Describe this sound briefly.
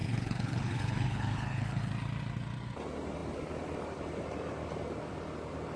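Small motorbike engines running as riders set off.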